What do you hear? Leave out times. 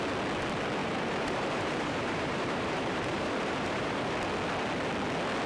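Weight-shift microlight trike in flight: its engine and pusher propeller run at a steady pitch under loud, constant wind rush on the microphone.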